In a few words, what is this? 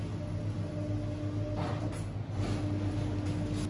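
machine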